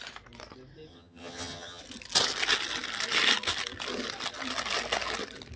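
A clear plastic bag crinkling as it is handled and pulled open, starting about a second in and loudest in the middle.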